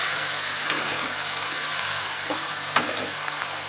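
Chopped cauliflower, potato and capsicum sizzling in oil in a steel kadai while a metal spatula stirs them: a steady hiss with a few sharp clicks of the spatula against the pan, the sharpest about three seconds in.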